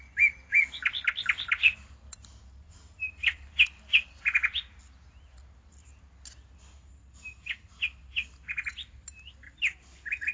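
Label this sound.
bird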